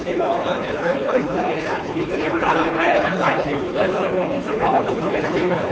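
Indistinct chatter of a small crowd: several people talking over one another, with no single voice standing out.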